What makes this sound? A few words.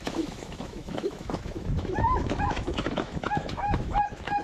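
dog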